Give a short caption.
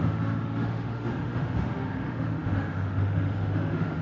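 A Blue Bird Vision school bus's Caterpillar C7 diesel engine running under way, heard from inside the cabin along with steady road noise. The engine's pitch steps up and down a few times.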